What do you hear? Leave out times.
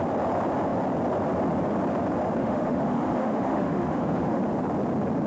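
Saturn V rocket's engines firing at liftoff: a loud, steady rushing noise that holds without letup.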